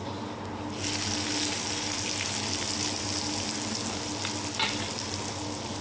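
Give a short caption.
Hot oil sizzling steadily in a pan as seasoning oil is fried.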